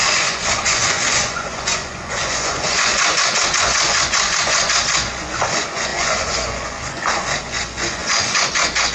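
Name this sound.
camera shutter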